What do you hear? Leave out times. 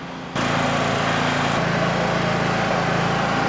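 Street ambience.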